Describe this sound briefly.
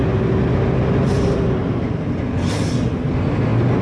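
Mack front-loader garbage truck running with a steady whine from its hydraulics as the front forks handle a dumpster.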